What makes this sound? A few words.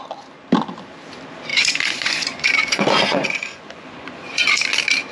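spray paint can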